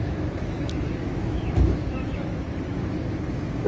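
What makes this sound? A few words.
traffic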